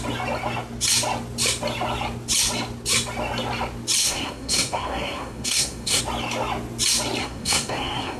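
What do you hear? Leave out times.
4xiDraw pen plotter at work: its stepper motors hum steadily while the pen scratches over the paper.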